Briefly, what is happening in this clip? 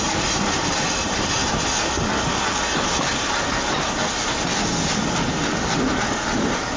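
Steam locomotive working a train, with loud steam hissing and short clicks and clatter from the wheels and rail joints. It fades steadily as the train draws away.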